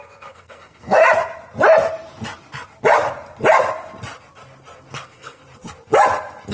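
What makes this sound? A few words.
dog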